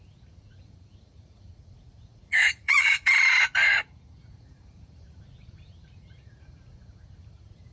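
A red junglefowl rooster crows once, about two and a half seconds in: a short crow of about a second and a half, in four quick parts, that ends abruptly.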